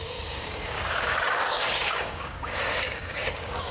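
Haiboxing 2997A brushless RC car running on 2S, driving past on asphalt: its motor and tyres swell to a peak about one and a half seconds in, then fall away with a couple of smaller bursts.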